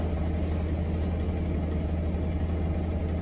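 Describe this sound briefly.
2017 Alexander Dennis Enviro 200MMC single-deck bus heard from inside the saloon: a steady low engine drone.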